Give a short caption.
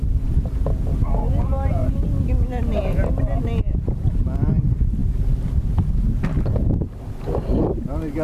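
Wind buffeting the microphone on an open boat, a dense steady low rumble.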